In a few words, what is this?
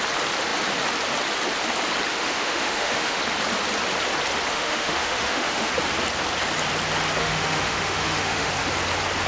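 stream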